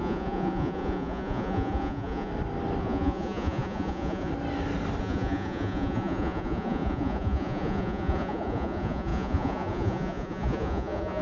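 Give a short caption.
New York subway trains in an underground station. It opens with a deep rumble as an A train pulls out.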